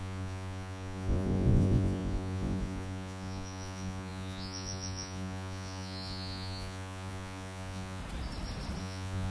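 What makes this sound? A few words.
rain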